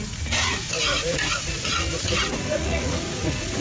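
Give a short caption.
Banana heart with onion and garlic sizzling in hot oil as it is sautéed and stirred.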